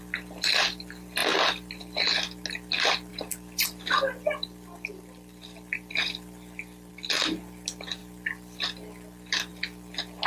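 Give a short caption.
Chewing and biting on a wonton.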